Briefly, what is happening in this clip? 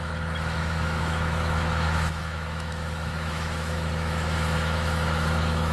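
JCB Fastrac 3230 tractor's diesel engine running steadily under load while drawing a 16 m set of Simba rolls across a field.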